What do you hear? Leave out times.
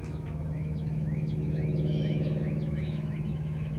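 Steady low engine hum running without change.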